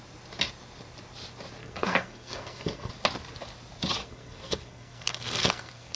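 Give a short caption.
Young kittens scrambling and pouncing on blankets and a plastic bag: faint, irregular patters, scratches and crinkling rustles.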